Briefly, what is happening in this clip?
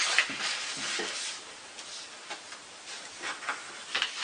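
A sheet of paper rustling and sliding on a desk as it is moved.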